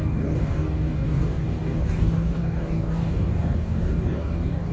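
City bus running along the road, heard from inside the passenger cabin: a steady low engine and drivetrain hum over road noise, with a faint higher whine that fades out about three seconds in.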